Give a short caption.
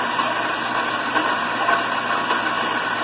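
Horizontal metal-cutting band saw running and cutting through an aluminum gutter with a steady hissing, grinding noise.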